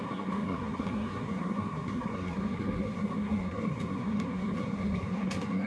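A steady mechanical drone: a strong low hum with several held higher tones over a rushing noise, cutting off abruptly near the end.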